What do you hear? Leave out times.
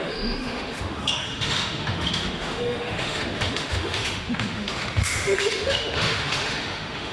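Fencing footwork and blade action: feet stamping and sliding on the piste with sharp clicks of blades, and short voices in between.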